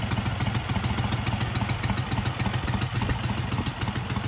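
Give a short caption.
1940 Harley-Davidson Knucklehead's overhead-valve V-twin engine running steadily at idle, a fast, even lope of exhaust pulses.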